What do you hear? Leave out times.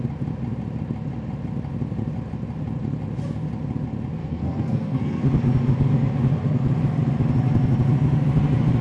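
Cummins ISL9 diesel engine of a NABI 40-foot transit bus, heard from on board, running steadily with a low hum.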